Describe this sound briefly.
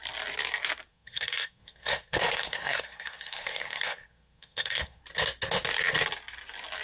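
Plastic toy gumball machine worked by hand: coins clinking, the plastic lever clicking and gumballs rattling down the plastic spiral chute.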